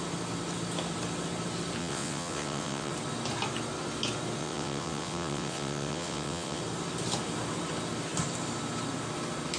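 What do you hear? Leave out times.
Eating sounds: a fork clicking now and then against a bowl and crisp iceberg lettuce being picked up and chewed, scattered light clicks over a steady low hum.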